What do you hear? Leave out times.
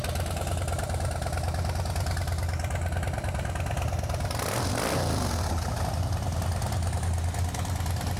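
2009 Harley-Davidson Dyna Street Bob's 96-cubic-inch Twin Cam V-twin idling steadily through its Vance & Hines aftermarket exhaust.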